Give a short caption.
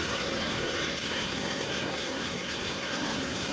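Metabo HPT cordless jigsaw, on a 36-volt battery, cutting through steel wire shelving. A short burst comes first.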